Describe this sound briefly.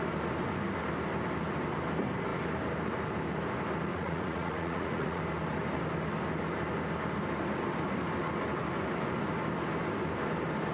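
JR West 223 series 1000 electric train.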